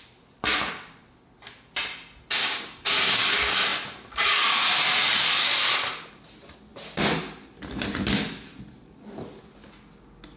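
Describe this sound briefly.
Skateboard parts being handled on a tabletop: a scatter of sharp clicks and knocks as Bones Swiss steel bearings, Bones STF urethane wheels and an Independent bearing press are picked up, fitted and set down.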